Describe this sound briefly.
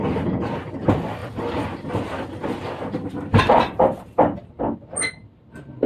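A toy hauler's rear ramp door being lifted shut by hand: a loud knock.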